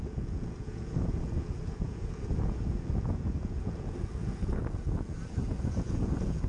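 Wind buffeting the microphone of an action camera on a road bicycle moving at racing speed: a loud, unsteady low rumble that swells and dips.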